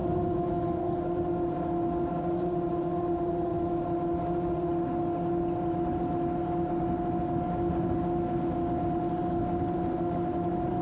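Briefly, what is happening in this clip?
FPV quadcopter's motors and two-blade propellers in fast forward flight: a steady hum made of several held tones.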